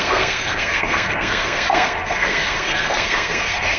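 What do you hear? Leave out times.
Small pond fountain jet splashing steadily into the water, with a few short, louder sounds.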